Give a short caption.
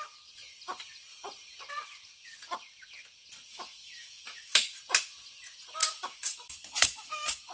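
Chickens clucking on and off.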